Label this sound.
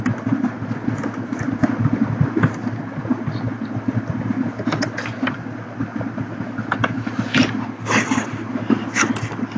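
keyboard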